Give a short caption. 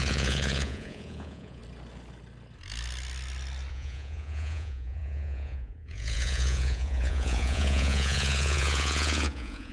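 Diesel van engine running on Dexron automatic transmission fluid instead of diesel fuel as the van drives through snow, its low engine note joined in stretches by a loud hiss of tyres pushing through snow. The sound changes abruptly several times.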